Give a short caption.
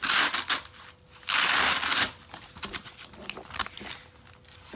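Irregular rustling and crinkling of a nylon plate carrier, plastic packaging and cardboard being handled as a plastic hydration plate is worked into the carrier's back-plate pocket.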